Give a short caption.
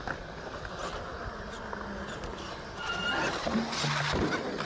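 Wheels rolling on skatepark concrete as a steady rough noise.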